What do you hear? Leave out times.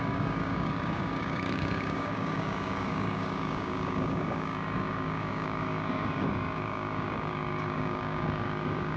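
Tuk-tuk's small engine running steadily as it drives along, with road noise.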